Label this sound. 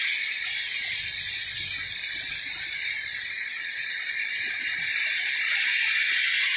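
rain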